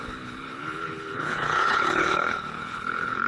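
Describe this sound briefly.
Enduro dirt-bike engines passing on a dirt trail, the engine note rising and falling as the riders ride by.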